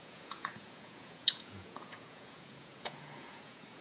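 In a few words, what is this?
handling noise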